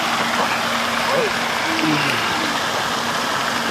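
Steady outdoor background noise with a low, even hum throughout, and faint voices in the distance.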